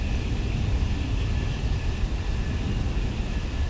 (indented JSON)
{
  "title": "Berlin, Tempelhofer Feld - under a tree, wind",
  "date": "2019-10-25 16:50:00",
  "description": "just sitting behind a little house, on the floor, under a tree, listening to the wind and a few leaves falling down\n(SD702, SL502ORTF)",
  "latitude": "52.48",
  "longitude": "13.41",
  "altitude": "47",
  "timezone": "Europe/Berlin"
}